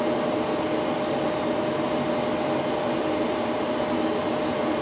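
Steady Boeing 737 flight-deck noise, heard inside the cockpit: engines at low power and air-conditioning airflow make an even hiss with a constant hum.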